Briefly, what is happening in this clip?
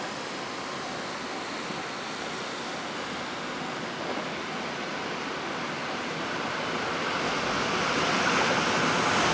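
Electric limited-express train running on the line.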